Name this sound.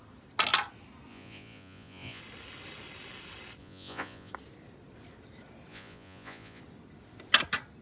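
impact driver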